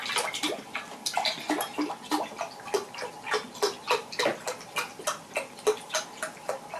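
Vegetable broth pouring from a carton's spout into a glass measuring cup, glugging in quick uneven pulses, about three or four a second.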